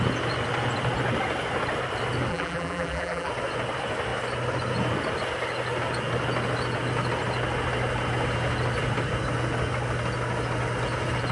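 Komatsu crawler bulldozer's diesel engine running steadily as the dozer pushes gravel with its blade.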